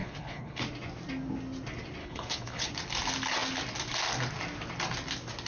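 Football trading-card packaging being handled and opened: crinkling and rustling of cardboard and wrapper with scattered clicks and taps, loudest from about two and a half to four and a half seconds in.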